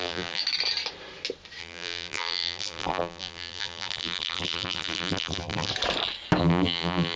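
Krylon gloss clear-coat spray can shaken so the mixing ball rattles inside: a fast run of metallic clicks about halfway through, with scattered knocks and clicks of the can being handled before and after.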